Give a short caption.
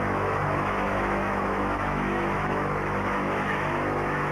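Loud, steady droning hum with many overtones, the kind of eerie 'strange sound' from the sky that some people take for apocalyptic trumpets and others for alien craft.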